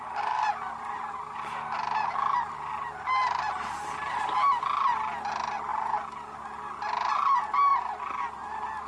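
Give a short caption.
Large flock of sandhill cranes calling together: a steady chorus of overlapping calls.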